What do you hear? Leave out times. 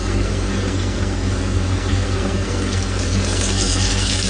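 Hot oil sizzling and bubbling around breaded chicken fillets being deep-fried.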